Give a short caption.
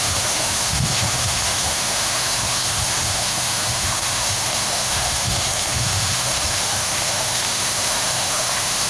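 Steady rush of flowing water.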